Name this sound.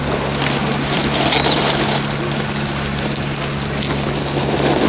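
bird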